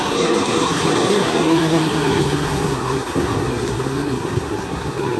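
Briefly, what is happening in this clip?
Kubota tractor's diesel engine running steadily under load while tilling a muddy rice paddy.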